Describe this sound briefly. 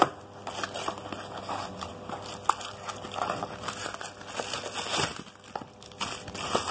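A small cardboard box being opened by hand and a bubble-wrap packet pulled out of it: irregular crinkling and rustling of plastic, with sharp snaps and clicks of the cardboard flaps.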